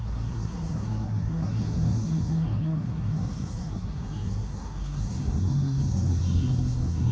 Soundscapes > Urban
AMBPubl-Summer City Park with large fountain and walking path, birdsong distant traffic, Eden Park Wedding Gazebo QCF Cincinnati Ohio Zoom H4n Pro
The Wedding Gazebo in Eden Park, Cincinnati, Ohio. A large fountain and walking trail. Passing traffic, birdsong, wind.
day, fountain, summer, birdsong, park, traffic